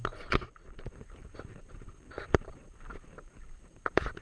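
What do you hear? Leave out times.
Footsteps on a gravel and dirt footpath, with irregular clicks, knocks and rustles from a carried camera and rucksack.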